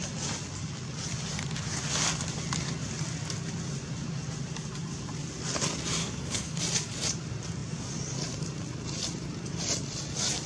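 A steady low hum like a distant motor, with irregular crackling rustles over it in clusters.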